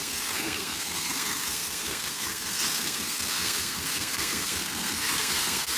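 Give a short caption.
Several rakes and brooms scraping and rustling through heaps of dry bamboo leaves on bare ground: a steady dry hiss made of many small scrapes.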